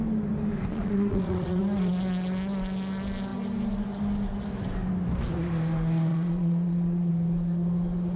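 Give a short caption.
BTCC touring cars with 2-litre turbocharged four-cylinder engines racing past trackside in a continuous stream. Several engine notes overlap, each rising as a car accelerates and dropping back at each gear change.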